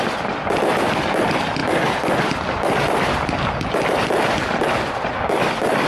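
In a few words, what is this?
firework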